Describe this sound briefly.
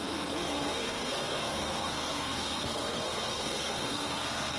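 Märklin model train running on its track, heard from a wagon it is pulling: a steady rattle and clatter of the small wheels and mechanism.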